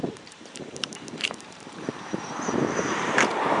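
A vehicle approaching on the road, its road noise growing steadily louder through the second half, after a few light clicks in the first half.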